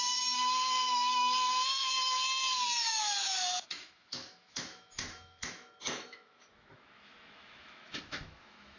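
Pneumatic die grinder whining at high speed while grinding out an old bearing race, dropping slightly in pitch before it cuts off about three and a half seconds in. Then six ringing metal hammer blows, about two a second.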